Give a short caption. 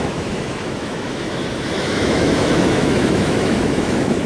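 Ocean surf washing up on the beach around the listener, with wind buffeting the microphone.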